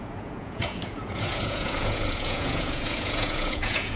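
HighTex MLK500-2516N automatic pattern sewing machine stitching a box-and-X pattern into cargo-net webbing. A couple of sharp clicks come about a second in, then a fast, steady stitching run of about two and a half seconds ends with a click near the end.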